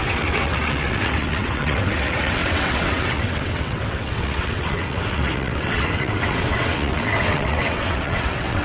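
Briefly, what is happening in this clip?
Freight train of covered goods wagons rolling past, a steady noise of steel wheels running on the rails with repeated clacks as the wheels cross the rail joints.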